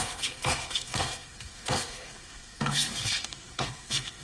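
Kitchen knife chopping zucchini on a plastic cutting board: sharp knocks about every half second, a break of softer scraping about three seconds in, then two more chops.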